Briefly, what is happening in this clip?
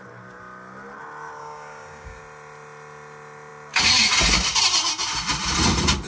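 Carbureted NASCAR V8 in a Donzi 18 being started.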